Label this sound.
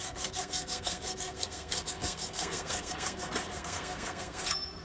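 grinder and file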